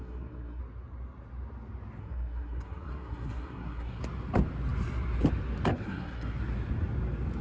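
Steady low rumble of handling and outdoor noise, with three sharp knocks about four and a half to five and a half seconds in, as a pickup's open rear door and its interior are handled.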